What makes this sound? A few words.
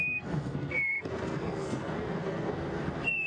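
bird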